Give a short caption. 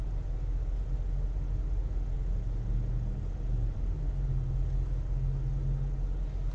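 Cadillac Escalade ESV at idle, heard from inside the cabin as a steady low rumble.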